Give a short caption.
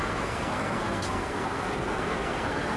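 Road traffic noise.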